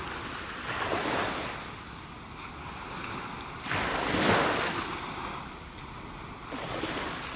Rivedoux-Plage, France - The bridge beach
Recording of the small waves near the bridge of Ré.